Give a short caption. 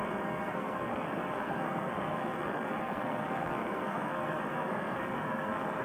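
Fresh Breeze Monster paramotor engine running steadily in flight. It is a continuous, even drone that holds a constant pitch, with no change in throttle.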